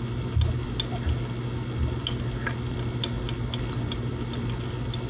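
Ragdoll kitten eating a treat from cupped hands: faint, irregular small clicks of licking and chewing. A soft low thump comes about half a second in.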